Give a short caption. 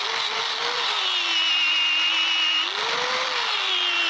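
Angle grinder with an abrasive disc grinding a metal dagger's guard and blade. The motor whine keeps sagging in pitch as the disc bites into the metal and rising again each time it eases off.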